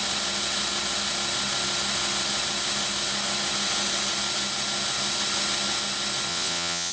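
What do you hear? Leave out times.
Belt grinder running with a 60-grit sanding belt while a stainless knife blade is passed against it: a steady motor hum under the loud hiss of the abrasive cutting steel.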